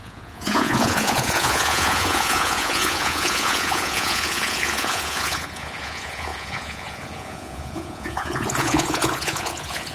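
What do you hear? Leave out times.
Toilet flushing.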